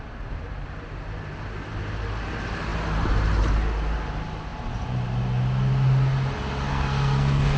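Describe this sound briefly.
A light truck drives past close by on the street.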